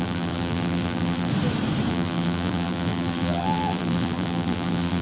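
Waterfall pouring into a rocky pool: a steady, low rush of falling water. About three seconds in, a short whistle-like tone rises and falls.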